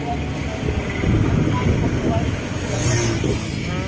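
Steady rumble of passing road traffic, swelling a little from about a second in, with faint voices over it.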